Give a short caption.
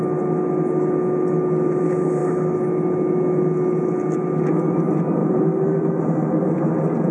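Airbus A319 jet engines idling, heard inside the cabin over the wing: a steady hum with several steady tones.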